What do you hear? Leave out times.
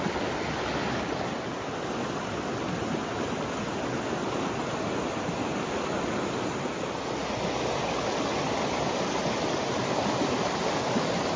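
Rain-swollen creek running full and fast, rushing over rocks in small rapids: a steady rush of water.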